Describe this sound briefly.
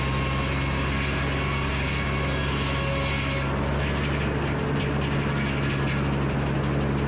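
Engine of a Frick sawmill running steadily under power.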